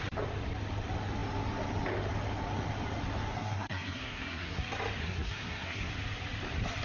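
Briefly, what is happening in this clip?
Steady hum and rumble of sawmill machinery running.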